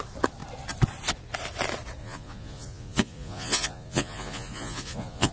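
Irregular sharp clicks and scrapes of digging and handling soil holding small hard fragments of broken crockery and roof tile.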